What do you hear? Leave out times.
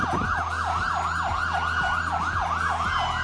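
Several emergency-vehicle sirens sounding together, typical of fire trucks in procession.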